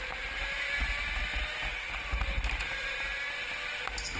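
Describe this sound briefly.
Onboard sound of a go-kart racing on an indoor track.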